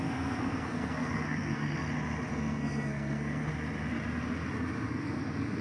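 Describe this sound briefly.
Yanmar YH880 rice combine harvester working in the crop, its diesel engine and threshing machinery running with a steady drone.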